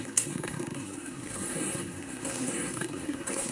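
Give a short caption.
Beyblade spinning tops whirring as they spin in a plastic stadium, with rapid sharp clacks as they strike each other.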